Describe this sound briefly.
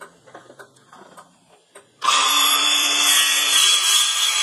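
A few light knocks and clicks.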